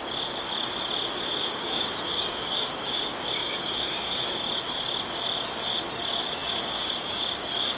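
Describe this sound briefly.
Chorus of crickets and other insects.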